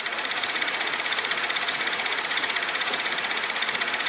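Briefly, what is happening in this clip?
Old film projector running: a steady, fast mechanical clatter with a hiss, unchanging throughout.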